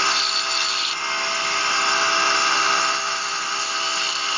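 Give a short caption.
Electric scroll saw running steadily, its motor humming with the rasp of the reciprocating blade cutting through a wooden spoon blank along a curved line.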